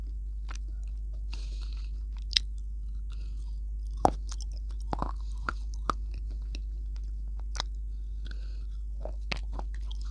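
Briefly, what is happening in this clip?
Close-miked bites and chewing of a hard, brittle slab: sharp cracks and crunches at irregular intervals, over a steady low hum.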